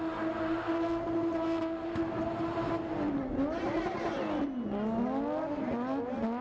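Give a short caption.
A BMW E30's enlarged M20 straight-six held at high revs while the car spins donuts, the rear tyres spinning and smoking.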